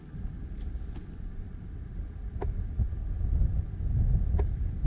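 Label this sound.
wind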